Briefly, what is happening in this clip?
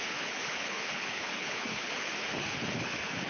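Steady hiss of hurricane wind and rain.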